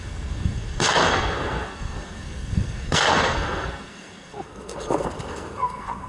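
Two shotgun shots about two seconds apart, each sharp crack trailing off in a short echo.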